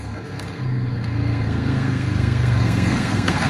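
Honda Beat eSP scooter's single-cylinder engine: a steady low engine hum sets in about half a second in and holds at idle, after a brief short noise near the start.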